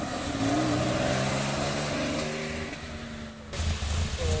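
Rally car accelerating away from a time-trial start, its engine climbing in pitch and dropping back at each gear change as it grows fainter. About three and a half seconds in, a louder, lower engine sound cuts in sharply, running rough and steady.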